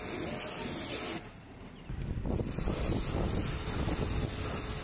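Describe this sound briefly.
Pressure washer jet spraying water against a vehicle's bumper, wheel arch and tyre.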